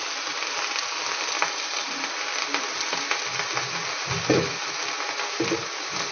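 Sunusunia (water clover) greens sizzling steadily in hot oil in a kadai, with faint clinks and a few soft knocks of the spatula around the middle.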